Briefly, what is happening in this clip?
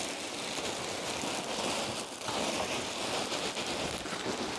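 Plastic sack of polystyrene bean-bag filling rustling and crinkling as it is handled and emptied, with loose beads pattering and hissing like light rain.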